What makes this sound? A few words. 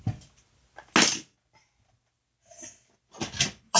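toy cars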